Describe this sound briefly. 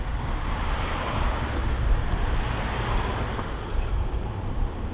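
City tram passing close by on its rails.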